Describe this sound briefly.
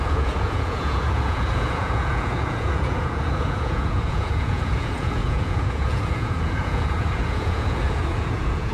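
A freight train passing, headed by four NR and AN class diesel-electric locomotives.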